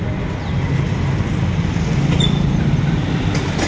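Steady rumble of road traffic going past, growing a little louder in the middle, with a couple of light clicks near the end.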